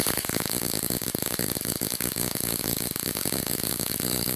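Ruhmkorff induction coil running: a spark arc crackles across the gap between two pointed brass electrodes, with the rapid buzz of the coil's interrupter behind it. It starts suddenly and holds a dense, steady, fast crackle.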